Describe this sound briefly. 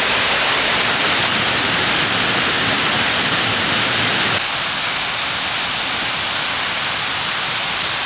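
Steady rushing hiss of outdoor night ambience.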